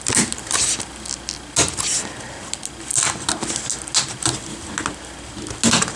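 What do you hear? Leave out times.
Plastic screen bezel of a Dell Inspiron 14 5000 series laptop being pried off the display by hand: a scattered series of sharp clicks and snaps, about eight in all, as the bezel comes away from its adhesive.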